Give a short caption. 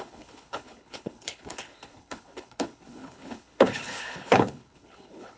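Objects being handled and fitted into a bamboo wooden storage box: scattered small clicks and knocks.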